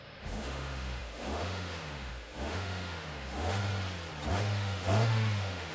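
Mazda four-cylinder engine revved by hand at the throttle, about six quick blips roughly a second apart, each rising and falling back toward idle, the later ones louder. The engine has lost about half its power and makes a horrible exhaust noise, which the owner puts down to a catalytic converter that has come apart and is blocking the exhaust.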